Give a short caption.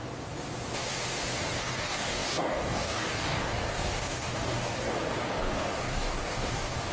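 Factory machinery.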